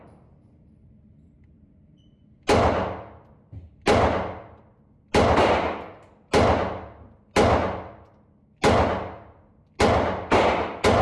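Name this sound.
pistol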